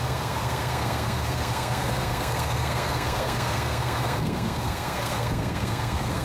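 Tour boat's engine running with a steady low drone, under a constant rush of wind and water noise on the open deck.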